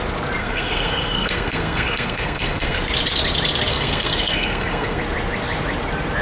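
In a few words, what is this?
typewriter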